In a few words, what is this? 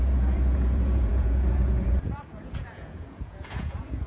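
engine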